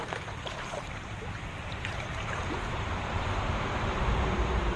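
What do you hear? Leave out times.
Shallow creek water sloshing and swishing as someone wades through it.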